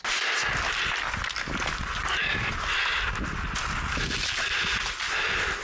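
Wind buffeting an action camera's microphone: a loud, rough rumble and hiss, starting abruptly just after the start and cutting off at the end.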